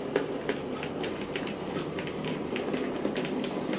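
OO gauge model steam locomotive, a Hattons Andrew Barclay 0-4-0 saddle tank, running with a few wagons in tow: a steady motor hum with irregular light clicks of wheels over the rail joints.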